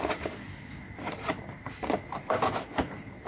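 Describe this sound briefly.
Hot Wheels Monster Trucks plastic blister pack and card backing being handled and torn open by hand.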